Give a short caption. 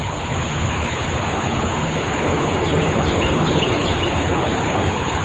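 Outdoor riverside ambience: a steady rushing noise under a constant high insect drone.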